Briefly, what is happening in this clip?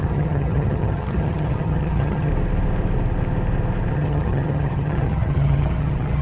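Steady low rumble of a car being driven, engine and road noise, with small swells in loudness.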